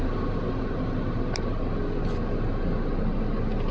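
Car wash air-dryer blowers running, a steady rushing noise heard from inside the car's cabin, with one sharp click about one and a half seconds in.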